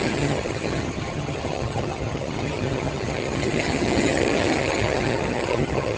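Wind buffeting the microphone in an uneven low rumble, over the steady wash of small waves breaking on a rocky shore.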